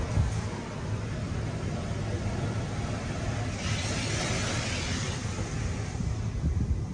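PDQ LaserWash 360 PLUS touch-free car wash spraying water and soap onto the car, heard from inside the cabin: a steady low rumble, with a louder hiss of spray sweeping over the glass about three and a half seconds in.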